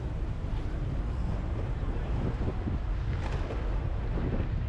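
Wind buffeting the microphone of a moving bicycle rider, a steady low rumble.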